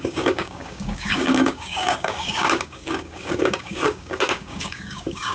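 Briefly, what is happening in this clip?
Close-up chewing of baked edible clay.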